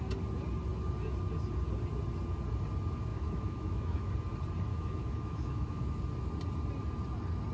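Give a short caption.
Cabin noise of a Bombardier CRJ-900's rear-mounted turbofan engines at idle while taxiing: a steady low rumble with a thin, constant whine above it.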